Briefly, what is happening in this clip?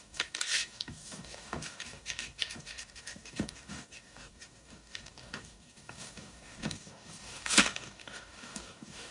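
One-handed bar clamps being set on a steel jig and ratcheted tight to press a rubber bush in: rapid runs of short clicks, sparser later, with a few sharper knocks.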